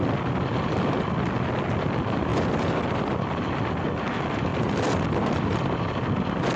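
Strong wind buffeting the camera microphone on a moving motor scooter: a loud, steady rush of noise with a few short gusts flaring up.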